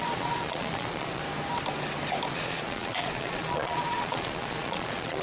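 A person gulping down a mug of water: a run of quiet, irregularly spaced swallowing clicks over a faint steady hum.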